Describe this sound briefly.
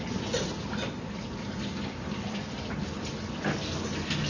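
Kitchen tap running into the sink while mangoes are washed by hand under it.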